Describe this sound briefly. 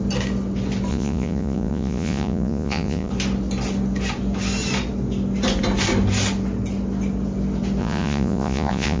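Metal utensil scraping and knocking against a frying pan as fried chiles are lifted out of the oil.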